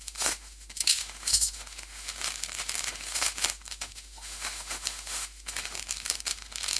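Plastic packaging crinkling and rustling in irregular bursts as a bubble-lined poly mailer is slit open with a utility knife and a small plastic bag is pulled out and handled.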